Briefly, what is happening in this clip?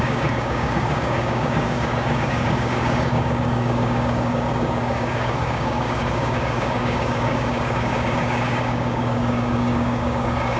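Front-loading washing machine in its final spin cycle: the drum turning at a steady speed with an even motor hum that holds the same pitch throughout.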